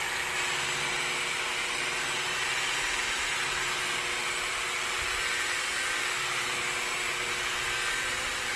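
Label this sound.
car polisher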